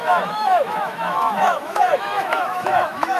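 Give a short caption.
Many overlapping voices of a small outdoor crowd of football spectators talking and calling out.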